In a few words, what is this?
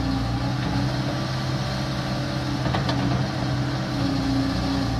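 excavator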